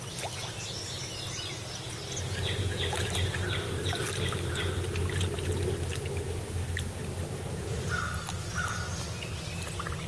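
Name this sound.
animal call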